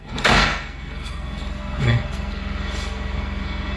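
A front door pulled open against its roller catch, which lets go with one sharp clack about half a second in. A steady low hum follows.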